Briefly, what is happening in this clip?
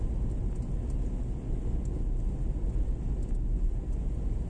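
Car driving along a mountain road, heard from inside the cabin: a steady, loud low rumble of engine and road noise.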